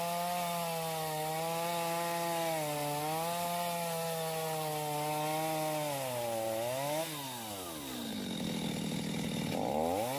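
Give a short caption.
Stihl chainsaw running at high revs while cutting into a tree trunk, the pitch sagging slightly as the chain bites.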